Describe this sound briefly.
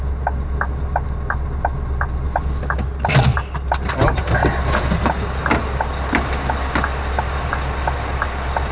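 Scania lorry's diesel engine idling, heard from the cab.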